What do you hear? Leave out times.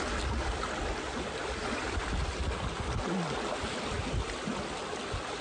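Gusty wind buffeting the microphone in irregular low rumbles, over a steady wash of lake water lapping at the shore.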